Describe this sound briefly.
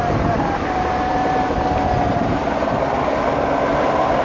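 Wind buffeting the microphone in gusts, over a distant engine drone that wavers up and down in pitch.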